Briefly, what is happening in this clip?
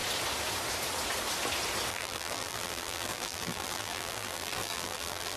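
Steady hiss of rain.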